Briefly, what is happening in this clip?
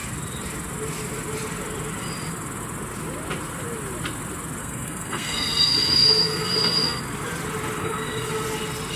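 Crickets chirping steadily under the faint sound of a distant Class 810 railbus approaching the station.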